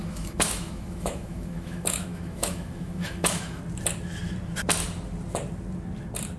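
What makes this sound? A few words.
clicks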